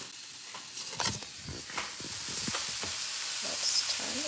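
A few soft knocks and rubs of a phone being handled, then the faint sizzle of a vegetable blend sautéing in sesame oil in a wok, growing over the last couple of seconds.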